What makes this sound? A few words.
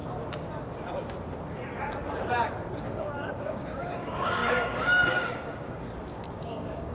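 voices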